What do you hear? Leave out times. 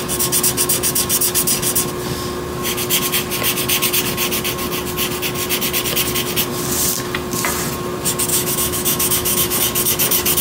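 Felt-tip marker scribbling on paper in quick back-and-forth strokes, colouring in, faint.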